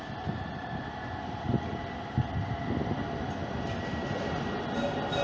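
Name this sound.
tram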